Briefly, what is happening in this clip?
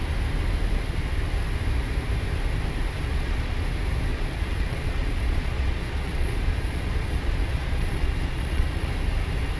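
Steady, even hiss of an Airbus A340-300 flight deck's ambient noise while the aircraft taxis slowly onto its stand: cockpit air-conditioning airflow and engine noise, unchanging throughout.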